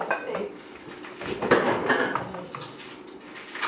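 Light clinks and knocks of toy pots and utensils at a child's play kitchen, with a few short high-pitched vocal sounds about halfway through.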